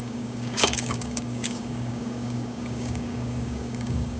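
Pliers clicking on a copper wire and the metal of a light switch as the wire end is bent into a hook for the terminal screw: one sharp click about a second in, a few lighter clicks just after, and a small knock near the end. A steady low hum runs underneath.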